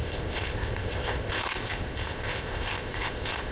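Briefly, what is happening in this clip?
A deck of tarot cards being shuffled by hand: faint, irregular flicks and clicks of cards slipping against each other.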